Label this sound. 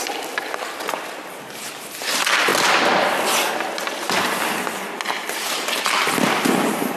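ice skates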